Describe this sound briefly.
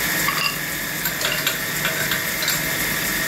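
Metal-spinning lathe turning a silver workpiece while a hand-held spinning tool is pressed against the metal: a steady hiss with a constant high whine.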